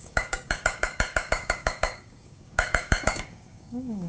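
Wire whisk beating eggs with a little hot milk mixture in a glass bowl to temper them, the wires clicking against the glass about seven times a second. A long run of strokes is followed, after a brief pause, by a shorter run.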